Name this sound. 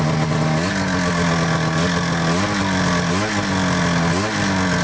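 snowmobile engine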